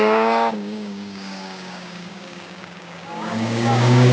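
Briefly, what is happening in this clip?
Racing hatchback's engine at high revs on a slalom run, its pitch repeatedly climbing and dropping with gear changes and lifts for the cone chicanes.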